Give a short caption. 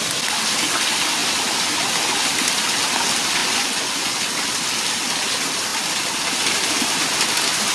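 Wood cooking fire hissing steadily and crackling.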